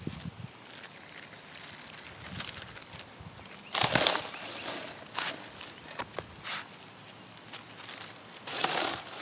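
Small plastic bag of diatomaceous earth rustling as powder is shaken out of it, in two short bursts: about three and a half seconds in and again near the end.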